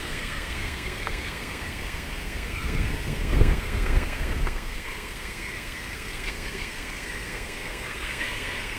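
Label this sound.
bird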